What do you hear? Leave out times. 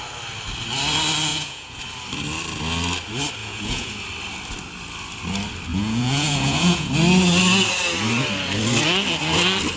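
Motocross dirt bike engines revving as the bikes ride the track.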